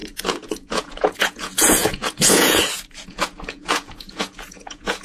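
Close-miked chewing of a big mouthful of spicy braised bean sprouts and seafood, with crisp, rapid crunching of the bean sprouts. Two longer, louder eating sounds come a little after two seconds in.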